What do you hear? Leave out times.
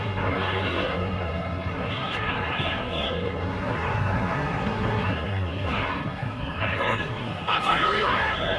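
City street traffic: bus and vehicle engines running steadily.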